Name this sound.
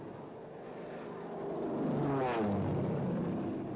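airplane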